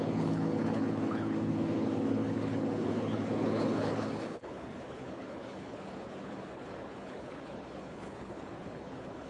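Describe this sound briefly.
Outboard motor of a center-console boat running at speed through choppy water, a steady engine drone over rushing water and spray that grows louder as the boat passes.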